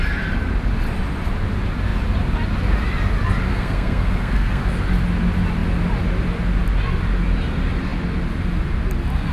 Wenhua Park, Beitou District - in the Park
Children's play area, Traffic Sound, Binaural recordings, Zoom H4n + Soundman OKM II
Beitou District, Taipei City, Taiwan, 19 January 2014